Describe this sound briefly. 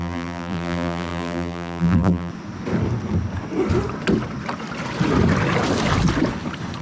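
A canoe being handled in shallow water and mud: a few sharp knocks against the hull and gear.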